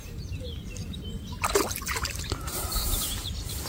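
Wind rumbling on the microphone, with a small splash about two seconds in as a gudgeon is dropped back into the canal, and faint bird chirps.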